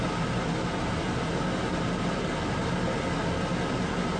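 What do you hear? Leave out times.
Beef fat pieces boiling in water in a wok, an even bubbling hiss under a steady mechanical hum that does not change.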